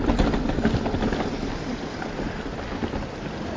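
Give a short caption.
Mountain bike riding down a rough dirt trail.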